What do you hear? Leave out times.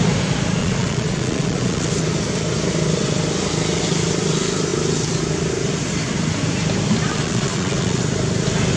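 Steady outdoor background noise of distant road traffic.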